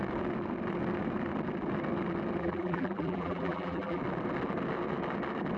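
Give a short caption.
Motorcycle engine running steadily while riding a dirt track, with wind rushing over the microphone.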